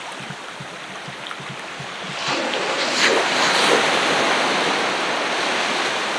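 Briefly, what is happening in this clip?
Ocean waves breaking and washing up the beach, in three swells.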